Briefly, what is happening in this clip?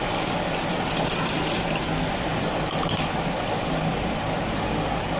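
Sewing machine running, stitching through fabric with a steady, rapid ticking.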